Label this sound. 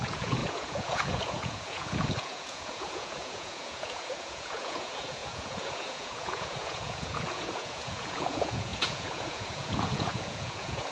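water splashing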